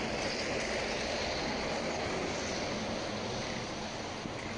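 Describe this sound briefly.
Steady rushing noise of riding a bicycle: wind over the microphone mixed with tyres rolling on stone paving.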